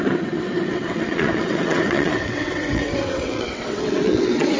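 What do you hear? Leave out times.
Razor Crazy Cart electric drift kart driving on asphalt.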